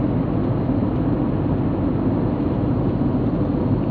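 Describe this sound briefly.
Airliner cabin noise in flight: the steady rush of engines and airflow heard from a window seat, with a faint steady hum underneath.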